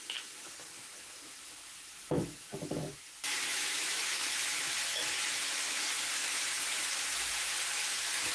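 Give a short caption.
Minced beef, onion and spices frying in oil in a frying pan.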